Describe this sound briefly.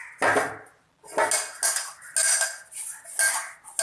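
An aluminium pot clinking and ringing in irregular knocks as a hand mixes flour, sugar and egg into a crumbly dough in it, with glass bangles on the wrist clinking against the metal. Many knocks carry the same ringing note of the pot.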